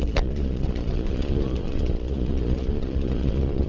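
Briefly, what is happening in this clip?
Downhill mountain bike descending a dirt trail at speed: wind rushing over the helmet-mounted microphone and the tyres rumbling over the dirt, with scattered clicks and rattles from the bike over bumps.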